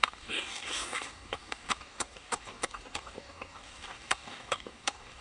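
A person eating cooked duck with the mouth close to the microphone: irregular wet smacks and clicks of chewing, several a second, with a short crunchy rustle about half a second in.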